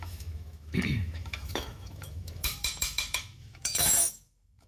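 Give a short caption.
Metal parts of a washing machine motor clinking and knocking as the rotor and aluminium end housing are handled and fitted together.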